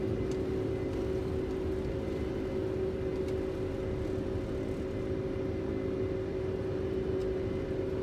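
Steady flight-deck noise of a Boeing 747-400ERF climbing after take-off: a constant rush of air with a low hum and a few held tones underneath.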